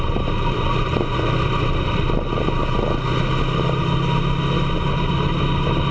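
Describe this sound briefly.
Dirt-track race car's engine running steadily without hard revving, heard from inside the cockpit.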